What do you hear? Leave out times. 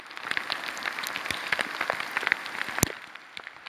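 Steady rain falling on a mountain lake and its stony, grassy shore.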